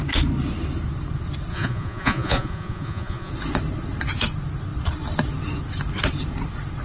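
Trading cards being flipped through one at a time by hand: about six sharp card clicks as each card is snapped to the front of the stack, one every second or two, the first the loudest.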